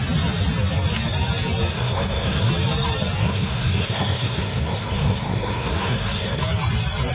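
Steady, continuous high-pitched insect chorus in forest canopy, with a low rumble underneath.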